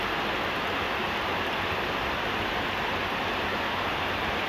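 Steady rushing noise of heavy rain mixed with the wind of a large electric fan, even throughout with no distinct events.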